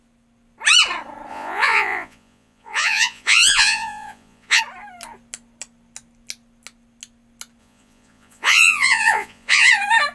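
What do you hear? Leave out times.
Small puppy yapping: about six high-pitched yips that fall in pitch, in two bunches with a pause between.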